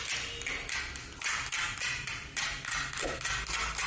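Plastic toy kitchen pieces clicking and clacking together as they are handled, an irregular run of sharp taps about two or three a second.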